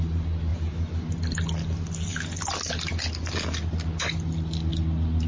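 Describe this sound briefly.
Water dripping and trickling off a plastic toy train lifted out of a paddling pool, with a few small splashes in the water. A steady low hum runs underneath.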